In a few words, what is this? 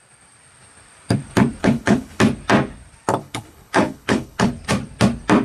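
striking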